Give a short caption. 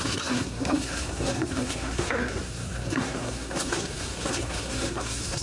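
Irregular clinks, knocks and scrapes of gloved hands working on metal parts around the fuel filter in the John Deere 5075E tractor's engine bay, over a steady low hum.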